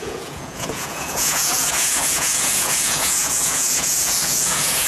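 A chalkboard being wiped clean with a sponge duster: a hissy scrubbing in quick back-and-forth strokes that starts about one and a half seconds in and stops abruptly near the end.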